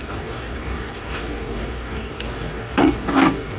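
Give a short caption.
Handling noises from assembling a sandwich on a baking sheet: a few soft clicks and scrapes.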